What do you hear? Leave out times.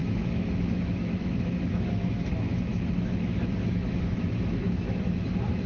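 Cabin noise of an Airbus A320-family airliner on approach, heard inside the cabin by the window: a steady rush of engines and airflow over a constant low hum, with no change throughout.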